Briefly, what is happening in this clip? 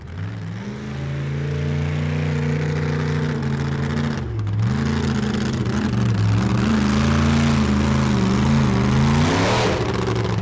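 Monster truck engine running hard at high revs.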